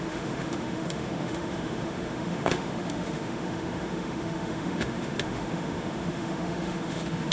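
Small plastic clicks and faint rustling as Cat5e conductors are pressed by hand into the slots of a 110-style patch panel, the sharpest click about three seconds in, a few lighter ticks later, over a steady low hum.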